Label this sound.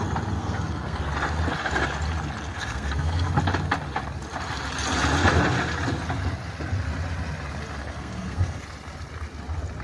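diesel engine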